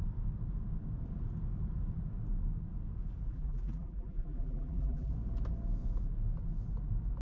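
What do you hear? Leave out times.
Inside the cabin of a moving 2023 Citroen C5 Aircross: a steady low rumble of its 1.2-litre three-cylinder petrol engine and tyres, with a few sharp clicks spread through.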